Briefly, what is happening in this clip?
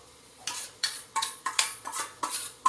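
Wire balloon whisk beating curd and gram-flour batter in a stainless steel bowl.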